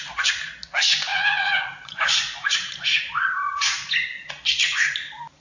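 Talking budgerigar chattering: a quick run of short, squeaky warbles and clicks, broken by brief pauses.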